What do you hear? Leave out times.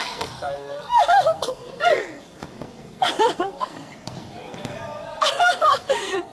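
Basketball game in an echoing gymnasium: the ball bouncing on the court amid scattered shouts from players and spectators, opening with a loud, close yell.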